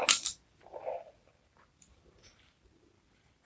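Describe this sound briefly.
Cotton fabric rustling and wool thread being drawn through it during hand embroidery.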